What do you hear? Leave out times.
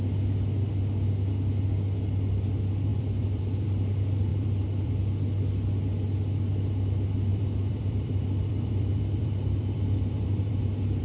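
Cabin drone of an ATR 72-600's Pratt & Whitney PW127 turboprops and propellers in climb after take-off, heard from a window seat beside the propeller. It is a loud, steady low hum with a faint high whine above it and no change through the climb.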